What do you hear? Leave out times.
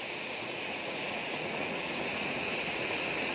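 Canister gas stove burner hissing steadily under its pot as water heats.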